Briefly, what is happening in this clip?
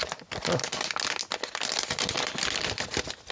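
Crinkling of a plastic anti-static bag being handled as a circuit board is slid out of it.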